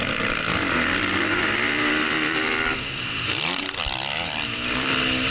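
Husqvarna FC450 four-stroke single-cylinder dirt bike engine revving hard under acceleration, the pitch climbing, then the throttle rolled off just before three seconds in and opened up again, with a sharp click near the end. Wind and track noise on the bike-mounted camera.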